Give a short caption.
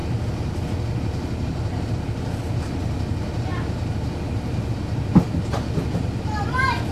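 Cummins ISL9 diesel engine of a 2011 NABI 40-SFW transit bus running with a steady low rumble, heard from inside the bus.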